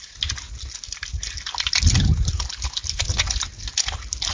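Water poured from a metal ewer splashing over cupped hands and onto the stony ground as the hands are washed. An irregular low rumble underneath, loudest about two seconds in.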